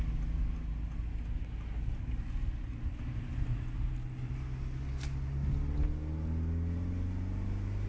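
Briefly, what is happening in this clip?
Ford Sierra's engine and exhaust heard from inside the cabin, running steadily.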